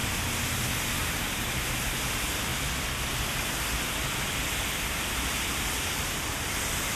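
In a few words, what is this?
rain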